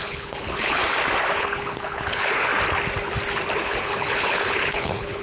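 Wind rushing and buffeting across the microphone outdoors, swelling a couple of times, with a faint steady hum underneath.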